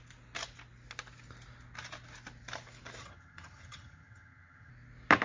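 Detroit Diesel 6-71 steel piston rings being handled: scattered light clicks and rustles, then a loud metallic clink about five seconds in.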